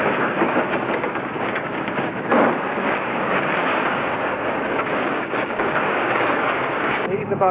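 Scrap metal clattering and rattling in a dense, continuous din, with a louder crash about two seconds in. It stops shortly before the end, where a man starts speaking.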